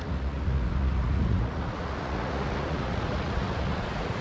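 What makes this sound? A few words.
lake waves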